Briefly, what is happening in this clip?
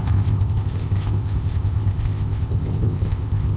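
Steady low rumble of the Sunrise Izumo sleeper train, a 285 series electric train, running along the line, heard from inside the carriage.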